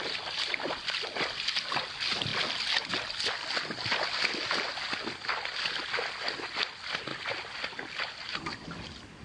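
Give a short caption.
Kayak being paddled: a continuous patter of paddle splashes and drips on the water.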